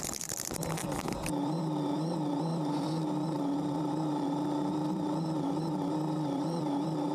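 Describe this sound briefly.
Motorcycle engine running steadily under way, its pitch wavering slightly with the throttle.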